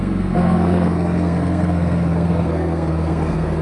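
Diesel engines of two Sonalika tractors pulling against each other in a tug-of-war. They rise to full throttle about half a second in, then run hard and steady under heavy load.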